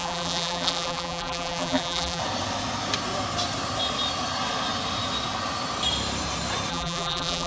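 Battered fritters sizzling in a large kadai of hot oil, over a steady low rumble of street traffic, with a few light clicks.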